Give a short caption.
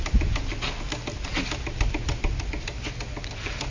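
Rapid irregular clicking and tapping from hand work on parts.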